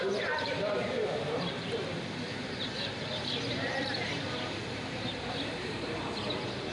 Rynek Kościuszki, Białystok, Poland - (128 BI) Rynek Kościuszki
Binaural recording of a square atmosphere during late May.
Recorded with Soundman OKM on Sony PCM D100
województwo podlaskie, Polska, 29 May 2021, 15:59